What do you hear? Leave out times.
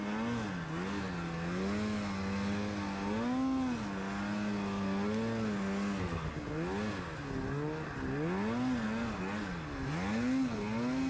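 Snowmobile engine revving up and down over and over while being ridden through deep powder, the throttle worked in repeated blips.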